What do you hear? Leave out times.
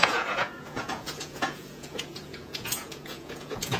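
Eating sounds: chopsticks clicking against a glass bowl and dishes in many short sharp taps.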